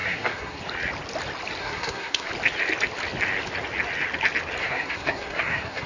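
Mallard ducks quacking over and over in short, overlapping calls, over a low rumble of wind on the microphone.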